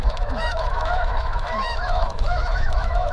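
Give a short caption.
A large flock of snow geese calling overhead: a dense, continuous chorus of overlapping short, high honks.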